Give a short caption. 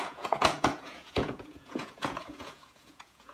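Quick clicks and rattles of small hardware being handled as a little jig pin is fished out of a box.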